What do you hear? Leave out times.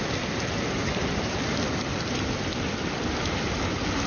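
Heavy rain mixed with small hail pelting wet asphalt: a steady hiss of rain dotted with many quick, sharp ticks of hailstones striking.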